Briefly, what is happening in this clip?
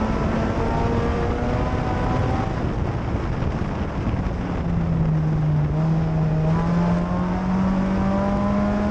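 2004 Chevrolet Cavalier's 2.2-litre four-cylinder race engine, heard from inside the car while lapping an oval.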